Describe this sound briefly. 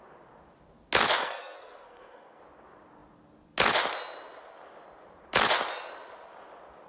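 Ruger LCP II .22 LR pistol firing single shots, each a sharp crack with a short echo.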